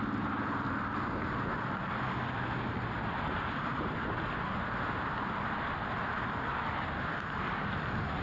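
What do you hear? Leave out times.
Road traffic passing on the Golden Gate Bridge.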